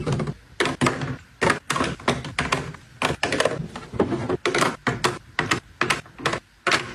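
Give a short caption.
Makeup items and perfume bottles set down and shifted in clear acrylic organizer drawers.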